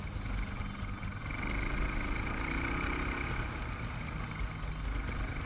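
Dual-sport motorcycle engine running under way on a dirt road, with wind rush on the helmet camera's microphone. The revs rise about two seconds in and climb again near the end.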